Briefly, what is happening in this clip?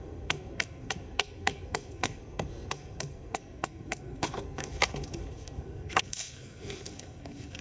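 Knife blade shaving thin curls down a dry split stick to make a feather stick.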